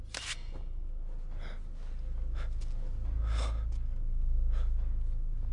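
Heavy gasping breaths, roughly one a second, over a steady low rumble.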